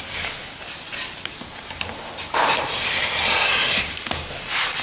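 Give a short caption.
A flat metal tool scraping and rubbing along lead came, bending the lead flanges back down to hold a newly set pane in a leaded-glass panel. It comes in irregular strokes, with a few light clicks.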